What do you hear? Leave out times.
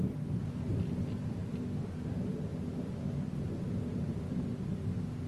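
St Joan funicular car running down its rails, heard from aboard: a steady low rumble with a faint even hum through it.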